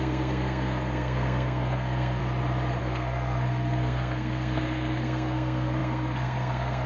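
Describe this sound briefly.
John Deere excavator's diesel engine running steadily.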